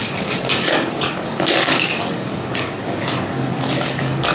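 Close-miked chewing of a mouthful of rice, dal and crisp papad eaten by hand: a string of wet mouth smacks and crunches, loudest in a cluster about two seconds in.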